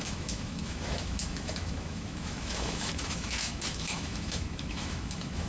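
Handling noise from putting a gauze dressing on an elbow: irregular light clicks and rustles from gloved hands, gauze and tape, the sharpest a little past halfway.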